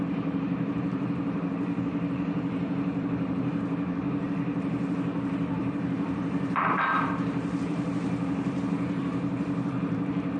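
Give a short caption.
A steady low hum throughout.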